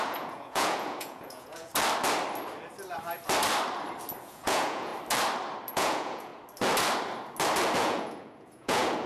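Semi-automatic pistol shots fired on a range firing line, a dozen or more sharp reports at uneven intervals of roughly half a second to a second, each trailing off in an echo.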